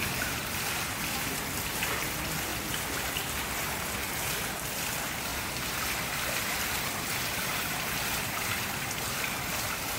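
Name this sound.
fountain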